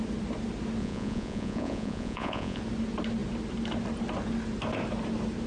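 Plastic ink bottle clicking and knocking against the printer's ink tank fill port as it is turned upside down and pressed into place: several short clicks in the second half, the loudest near the end, over a steady low hum.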